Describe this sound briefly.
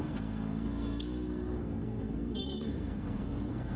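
Motorcycle engine running at low revs, its pitch rising and falling gently as the bike creeps along.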